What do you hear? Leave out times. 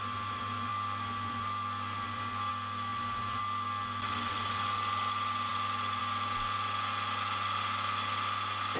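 Milling machine spindle spinning up with a rising whine.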